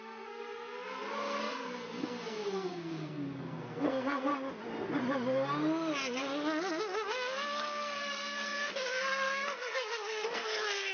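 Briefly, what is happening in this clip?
Racing car engines at high revs, pitch climbing and dropping again and again through quick gear changes and downshifts as cars pass one after another.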